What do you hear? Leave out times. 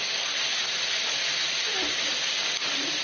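A steady, even hiss.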